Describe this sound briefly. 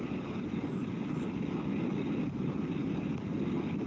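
Steady low rumbling noise coming through a video call's audio, with no voice over it: an unwanted background noise on the line.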